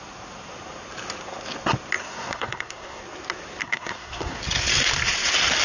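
Dry grass and dead leaves crackling and rustling: scattered sharp snaps at first, then, about three and a half seconds in, a denser and louder rustling as the grass clump is brushed through.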